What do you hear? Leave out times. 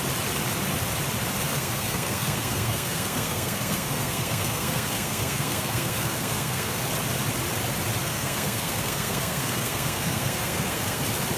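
Shallow creek rushing over rocks and through small rapids: a steady, even rush of flowing water.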